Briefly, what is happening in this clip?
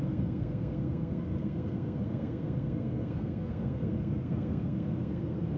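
Cabin noise of a Boeing 737-800 on final approach: a steady rush of airflow and engine noise with a steady hum.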